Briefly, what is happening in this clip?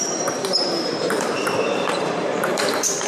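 Table tennis rally: the plastic ball clicking sharply off paddles and table, with sports shoes squeaking briefly and often on the hall floor, over a murmur of voices in the hall.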